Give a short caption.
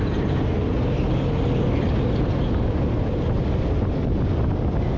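Sodi rental kart's engine running continuously at speed around an indoor track, heard from on board.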